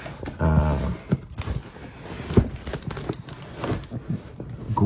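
A large cardboard shipping box being turned over and handled, with irregular scraping, rustling and small knocks of cardboard and packing tape. A man makes a brief wordless vocal sound about a second in.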